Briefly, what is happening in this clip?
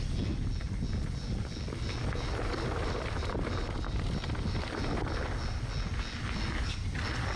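Wind rumbling on an action camera's microphone as a mountain bike descends rocky dirt singletrack, with the crunch of tyres on stones and short rattles and clicks from the bike.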